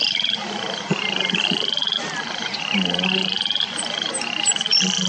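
Frogs calling in a chorus: short, rising, pulsed trills repeating about once a second, several voices overlapping.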